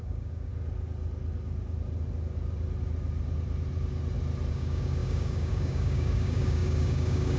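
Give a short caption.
Freight train passing, led by BNSF diesel locomotives.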